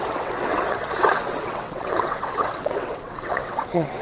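Small waves lapping and washing on a shallow sandy shoreline, in soft irregular swells.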